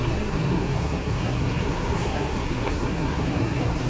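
Diesel locomotive engine idling: a steady low hum with no change in level.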